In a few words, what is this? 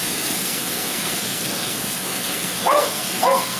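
outdoor ambience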